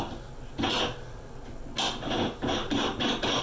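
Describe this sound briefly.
Metal pipe cap being screwed by hand onto the threaded top of a metal pipe: small clicks and scrapes of the threads.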